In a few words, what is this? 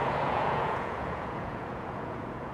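vehicle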